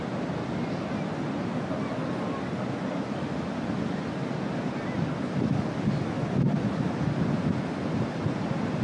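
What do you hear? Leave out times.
Steady rush of the Niagara River's fast water.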